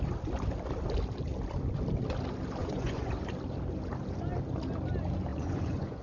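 Steady lakeside noise: wind on the microphone over small waves lapping on the water.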